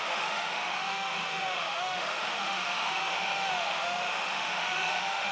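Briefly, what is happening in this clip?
Several chainsaws running at once as they cut into oak, their engine pitches overlapping and wavering up and down as the saws bite and ease off.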